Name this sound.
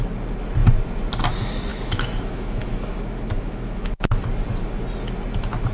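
computer keyboard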